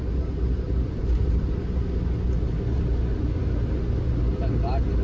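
Truck engine and road noise heard from inside the cab while driving, a steady low-pitched drone.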